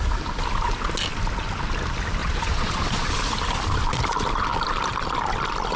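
Water trickling and gurgling in a small stream hidden beneath mossy rocks, growing louder about four seconds in, with a few crackles of steps on dry leaves.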